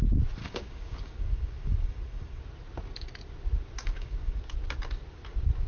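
Scattered light clicks and rustles of camping gear and food packets being handled at a small gas stove, over irregular low rumbling thumps, the loudest about half a second in.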